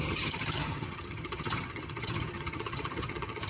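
Mahindra Yuvo 275 DI tractor's three-cylinder diesel engine running with a rapid, even beat, coming in abruptly just after the start and briefly louder about half a second in.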